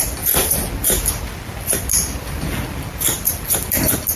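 Grooming scissors snipping through a small dog's facial hair: faint, scattered snips at first, then a quicker run of snips in the second half.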